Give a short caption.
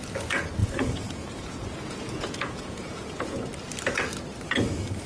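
A 10-ton railroad track jack being worked by its lever handle as it lifts a shipping container.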